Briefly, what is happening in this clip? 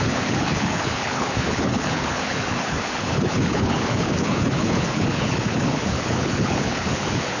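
Steady, loud rushing noise like heavy rain, even throughout, with no clear single source.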